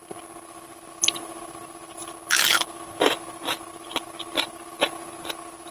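A person eating, mouth close to the microphone: one loud crunchy bite, most likely into a raw whole onion, a little under two and a half seconds in, then scattered lighter crunches and clicks of chewing.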